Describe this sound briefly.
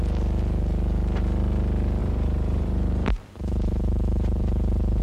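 Steady electrical hum with a buzzy stack of overtones, the noise of a transfer from silent film.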